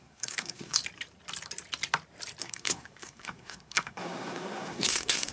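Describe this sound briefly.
Hands poking, squeezing and pressing slime. Soft wet clicks come first.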